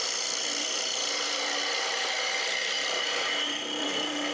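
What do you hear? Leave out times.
Lathe tool cutting across the face of a spinning wooden disc, giving a steady scraping rasp. It comes in two long passes.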